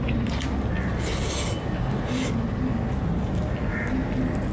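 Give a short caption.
Close-up eating sounds of a person eating rice and fish curry by hand: wet chewing and lip-smacking in short, irregular clicks, with fingers mixing rice on a steel plate.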